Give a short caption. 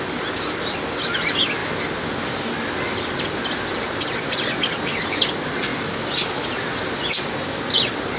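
Budgerigars chirping in short, scattered calls.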